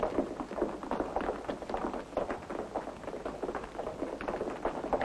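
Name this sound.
footsteps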